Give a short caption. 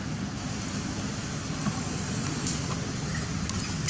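Steady low outdoor background rumble.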